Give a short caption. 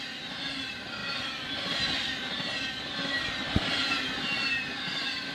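Intermodal freight cars rolling past at speed: a steady rumble of steel wheels on rail with a high wheel squeal running through it.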